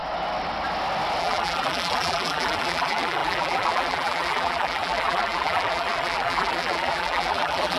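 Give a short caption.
An HST (InterCity 125) led by a Class 43 diesel power car passes through a station at speed.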